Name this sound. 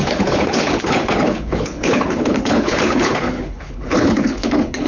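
bird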